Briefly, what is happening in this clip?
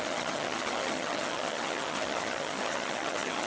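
Shallow river water rushing steadily over a stony riverbed, the Yubetsu River's riffles.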